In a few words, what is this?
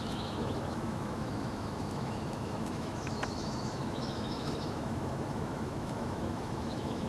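songbird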